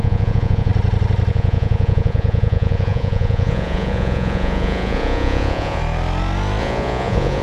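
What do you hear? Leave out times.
Ducati Diavel V4's V4 engine accelerating hard, its pitch climbing through several quick upshifts.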